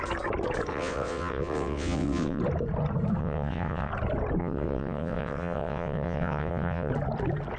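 Underwater rumble and gurgle of water and bubbles around a freediver's camera as he swims up toward the surface. The sound drops away near the end.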